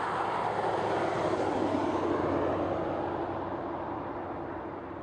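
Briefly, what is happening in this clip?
A vehicle passing by.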